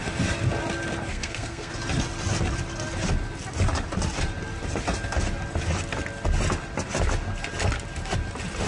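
Roof tear-off work on an asphalt-shingle roof: irregular scraping, knocks and clatter of shingles and debris, with sharper hits every second or so.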